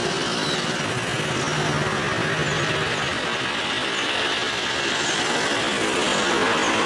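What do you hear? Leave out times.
Steady outdoor background noise, a hiss with a faint low hum that swells at times.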